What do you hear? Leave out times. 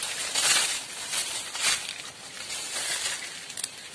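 Irregular rustling and crinkling of leaves and dry leaf litter in short, soft bursts.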